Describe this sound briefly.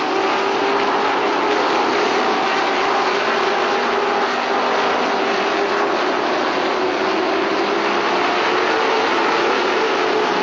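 A field of pro racing trucks' crate V8 engines running at speed, a steady drone whose pitch wavers as trucks go by.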